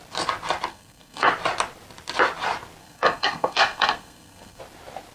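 Santoku knife slicing a red bell pepper into thin strips on a wooden cutting board: an uneven series of short, crisp knife strikes through the pepper onto the board, with a couple of fainter ones about four and a half seconds in.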